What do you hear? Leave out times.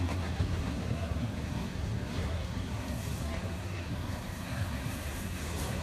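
Freight train of double-stack container well cars and autorack cars rolling past close by: a steady rumble and rattle of steel wheels on the rails, with scattered clacks.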